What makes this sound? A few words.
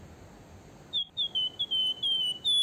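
songbird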